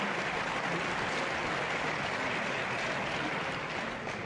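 Live crowd applauding, loud at first and fading toward the end.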